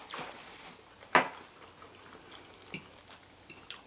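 Eating sounds at a table: scattered sharp clicks and taps from a fork against a plate and from the mouth while chewing. The loudest is a single sharp click a little over a second in, with several smaller ticks near the end.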